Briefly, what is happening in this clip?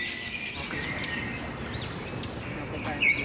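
Outdoor ambience.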